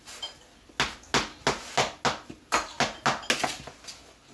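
A spoon knocking against the side of a plastic tub as baking soda is stirred into crumbled cheese curds. After a quiet start there is a quick run of sharp knocks, about three a second, for under three seconds, then one more knock near the end.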